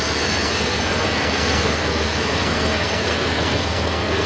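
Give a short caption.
Freight cars of a long mixed freight train rolling past steadily: a continuous rumble of steel wheels on rail.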